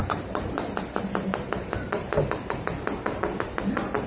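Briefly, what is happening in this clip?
Close-miked ASMR mouth sounds.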